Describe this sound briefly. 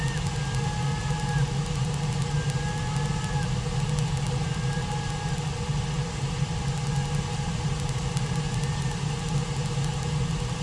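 Steady low rush of a fast-flowing river over rapids.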